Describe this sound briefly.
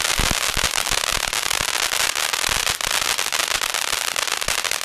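Ground-fountain fireworks spraying sparks with a dense, crackling hiss.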